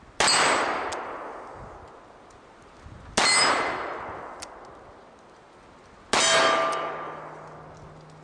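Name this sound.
revolver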